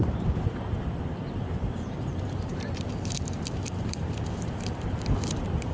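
Groundhog chewing a peanut held in its front paws: a quick run of about a dozen sharp crunches from about halfway in, over steady low background noise.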